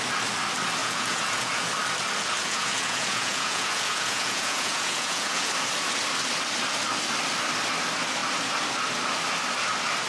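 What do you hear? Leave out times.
Model railway trains running on the layout's track: a steady whirring rumble of the locomotives' motors and wheels on the rails, with a light rhythmic ticking.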